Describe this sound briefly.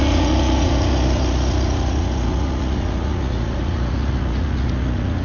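Kubota 7000-watt low-boy generator running steadily with a low hum.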